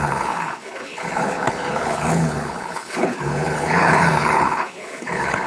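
A Saluki growling through a toy held in its mouth during tug-of-war: a play growl, rasping and chainsaw-like, in four long bouts with short breaks for breath between them.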